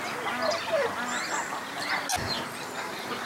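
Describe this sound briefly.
Wildfowl calling: many short duck and goose calls overlapping throughout.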